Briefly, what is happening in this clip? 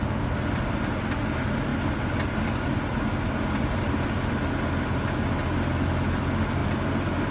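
Bus engine running steadily under road noise, heard from inside the cabin while driving.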